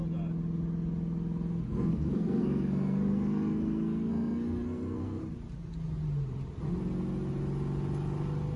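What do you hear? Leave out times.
Engine and exhaust of a 1973 Camaro restomod heard from inside the cabin while driving. It runs steady.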